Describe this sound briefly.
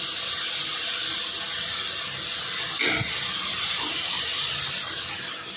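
Sliced onions frying in olive oil in a cast-iron pan: a steady soft sizzle.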